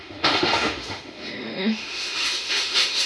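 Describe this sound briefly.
Hands digging banknotes and coins out of a broken piggy bank: paper bills rustling and crinkling irregularly.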